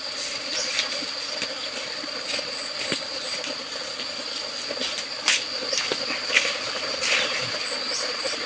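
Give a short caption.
Honeybees buzzing around an opened wooden hive, a steady hum, over a steady high-pitched insect note, with scattered light knocks and taps.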